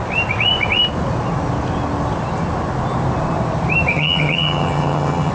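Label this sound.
songbird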